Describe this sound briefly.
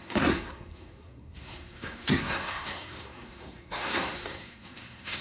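A cardboard shipping box being opened: a knife slitting the packing tape, the flaps pulled back, and plastic bags and packing rustling, with several sharp knocks.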